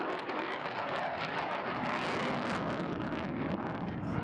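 Lockheed Martin F-35 Lightning II's single Pratt & Whitney F135 engine in afterburner: loud, steady jet noise as the fighter passes and climbs away, the hiss growing briefly brighter about halfway through.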